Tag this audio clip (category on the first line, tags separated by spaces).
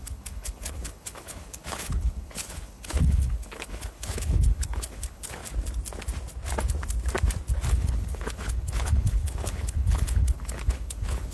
Soundscapes > Nature
birds dog nature walk